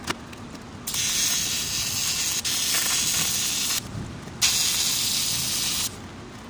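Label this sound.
TIG welder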